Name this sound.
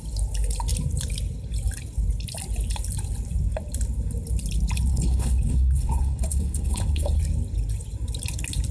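fountain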